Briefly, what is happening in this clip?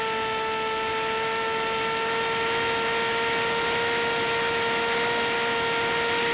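Radio-controlled model plane's motor and propeller heard up close from an onboard camera: a loud, steady drone at one pitch over rushing air noise.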